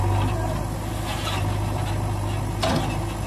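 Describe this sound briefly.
Tractor engine running steadily at idle.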